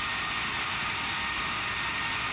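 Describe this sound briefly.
Rolls-Royce Trent 895 turbofan on a Boeing 777 running steadily at high power during a ground run. A loud, even rushing noise carries several steady whining tones that hold unchanged.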